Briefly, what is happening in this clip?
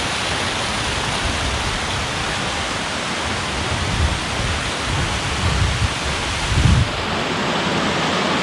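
Steady rushing of small waterfalls cascading into rock pools in a shale gorge.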